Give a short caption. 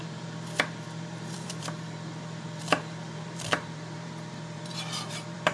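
Chef's knife cutting through an onion and striking an end-grain wooden cutting board: about nine sharp, irregular taps.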